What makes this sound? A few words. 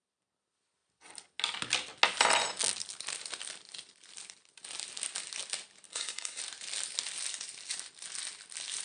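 plastic wrapper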